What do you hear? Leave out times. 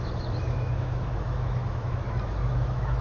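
Outdoor meadow ambience.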